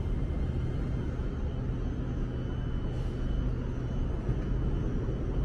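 Steady hum of an SRT Red Line electric commuter train standing at the platform, its air-conditioning and onboard equipment running, with a low rumble and a faint high steady tone.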